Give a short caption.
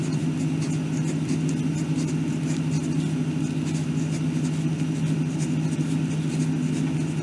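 Hero 616 fountain pen's fine hooded steel nib writing fast across lined notebook paper, a faint, rapid run of scratchy pen strokes over a steady low hum.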